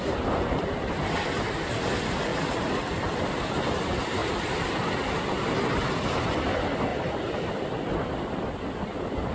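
Loud, steady rumbling roar of wind and rough, choppy water, with a boat's outboard motor running under it.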